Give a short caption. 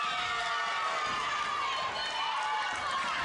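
Volleyball players and onlookers shouting and cheering, many high voices at once, as the team celebrates winning a point.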